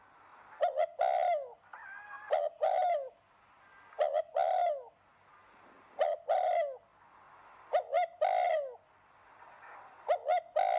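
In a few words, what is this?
dove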